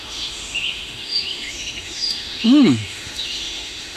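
Songbirds chirping and singing in woodland. About three seconds in, a man hums a short "mmm" with a rise and fall in pitch while eating.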